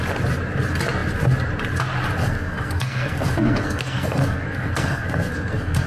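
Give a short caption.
Electric dough mixer running, its motor humming steadily as the kneading hook turns a soft, elastic high-hydration focaccia dough in the steel bowl.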